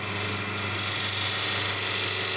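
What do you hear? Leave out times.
A small lathe's motor starts with a steady hum, and a thin knife-style parting tool scrapes and hisses as it cuts into a spinning wooden spindle.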